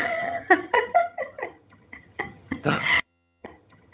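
People laughing and giggling in short falling bursts, which breaks off in an abrupt dead cut a little after three seconds in.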